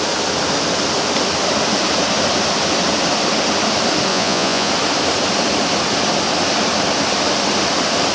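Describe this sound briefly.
Steady, even rush of falling water from the small La Bocaina waterfall and its rocky mountain stream.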